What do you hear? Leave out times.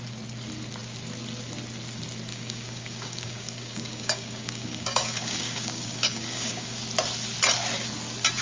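Shrimp and diced carrots sizzling in oil in a stainless steel pan while a metal spoon stirs them, clacking and scraping against the pan.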